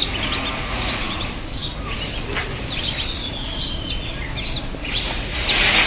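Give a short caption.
Chicks and ducklings peeping.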